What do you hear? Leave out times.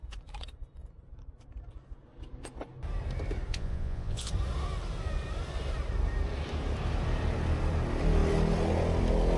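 Light metallic clinks of a wrench on a starter motor's terminal.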